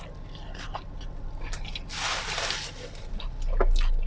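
A person biting into and chewing a paper-wrapped tamiya (falafel) sandwich, with many small wet chewing clicks. A short rustling burst comes about one and a half seconds in, and a low thump near the end.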